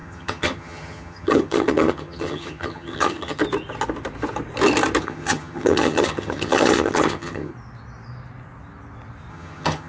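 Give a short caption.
Plastic toy washing machine and dishwasher being handled: irregular clicks, knocks and rattles of plastic parts and doors.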